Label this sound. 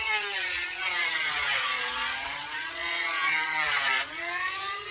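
electric planer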